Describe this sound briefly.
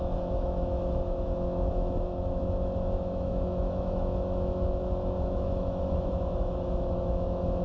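Honda CB650R's inline-four engine running at steady cruising revs, its pitch holding nearly constant while riding.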